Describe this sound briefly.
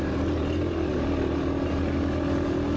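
Aveta Ranger Max cub-cross motorcycle engine running under way, its pitch rising and falling as the throttle is worked.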